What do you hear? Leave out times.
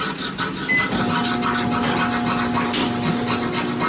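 A coin scraping the latex coating off a lottery scratch-off ticket in quick strokes on a glass tabletop.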